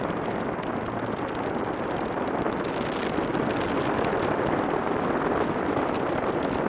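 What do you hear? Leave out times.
Yamaha XTZ 750 Super Ténéré's parallel-twin engine running steadily under way, mixed with wind rush on the microphone, as the motorcycle rides through a tunnel.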